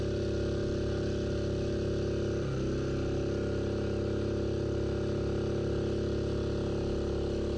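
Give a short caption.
Mokai jet-propelled kayak's engine running steadily at speed, with the rush of its jet wake.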